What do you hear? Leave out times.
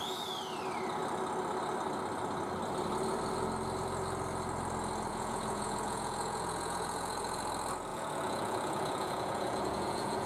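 JR Hokkaido KiHa 261 series diesel express railcars idling with a steady engine hum.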